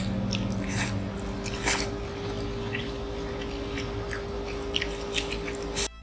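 Eating sounds: chewing and wet mouth smacks of people eating noodles and fresh lettuce, with scattered short clicks. The sound drops out briefly near the end.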